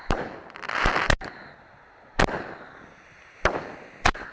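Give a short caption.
Consumer aerial fireworks going off in quick succession: a long series of sharp bangs, each trailing off, with stretches of dense crackling in between.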